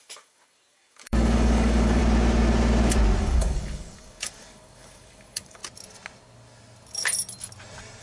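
A Nissan Skyline R32's engine running, heard from inside the cabin. It cuts in suddenly about a second in, is switched off about two seconds later and dies away, followed by a few light clicks with a small cluster near the end.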